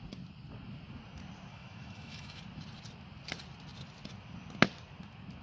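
Wood fire burning in a metal fire ring, crackling with scattered small pops over a low steady hiss, and one sharp, much louder pop about four and a half seconds in.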